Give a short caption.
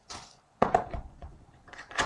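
Plastic shrink-wrap on a sealed Rookie Anthology hockey card box crinkling and tearing as it is unwrapped. It comes in irregular crackles with a few sharper snaps as the cardboard box is handled.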